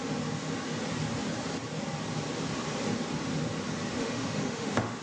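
Steady ventilation hum, with one sharp tap of a knife on a plastic cutting board near the end.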